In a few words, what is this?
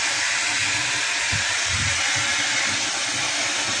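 hiss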